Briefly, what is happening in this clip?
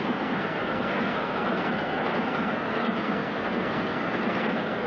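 Passenger train running steadily along the line: a continuous rumble of wheels on the rails.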